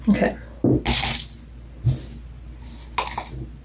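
Crushed glass rattling and sliding against a plastic cup in two short gritty bursts as it is tipped from one cup into another, with a sharp knock just before the first burst.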